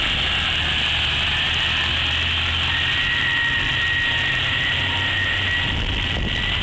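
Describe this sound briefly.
Heavy diesel engines of a hydraulic mining shovel and a haul truck running steadily, with a deep hum.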